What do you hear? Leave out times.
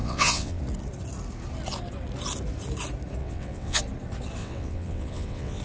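Prawn cracker being bitten and chewed: a run of sharp crisp crunches.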